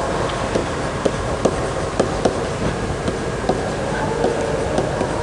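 Stylus tapping and clicking on a tablet screen while handwriting a word: about a dozen faint, sharp, irregularly spaced ticks as each letter stroke touches down.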